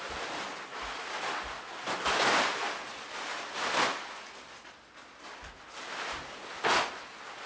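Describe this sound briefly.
Thin plastic wrapping rustling and crinkling in irregular bursts as it is peeled and pulled off a mattress, with several sharper, louder crackles.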